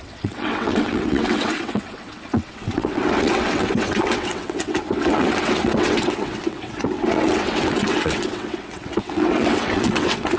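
A plastic sack rustling in bursts of a second or more as hands rummage inside it, with scattered small clicks and knocks.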